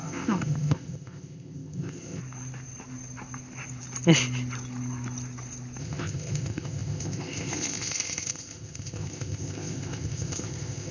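Two dogs play-wrestling with steady low growling throughout, and a short cry that falls in pitch about four seconds in.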